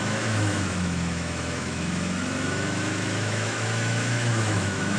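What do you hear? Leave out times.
A Great Wall V240's 2.4-litre petrol four-cylinder engine, heard from inside the cab. It idles.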